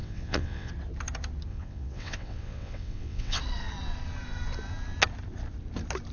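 Baitcasting reel's spool whirring as line pays out on a cast: a high whine of about a second and a half, ending with a sharp click. Scattered clicks of the reel being handled, over a steady low rumble.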